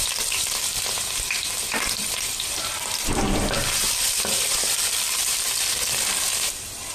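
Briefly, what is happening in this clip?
Sliced onions and green chillies hitting hot oil in a pan and sizzling loudly, stirred with a spatula.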